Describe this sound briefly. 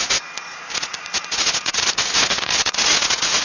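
Dense crackling static on a camera's audio track.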